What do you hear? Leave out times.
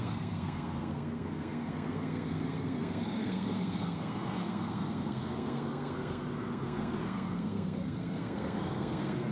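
V8 Hotstox stock car's V8 engine at race speed, its revs rising and falling over and over as it accelerates and lifts through lap after lap of a short oval.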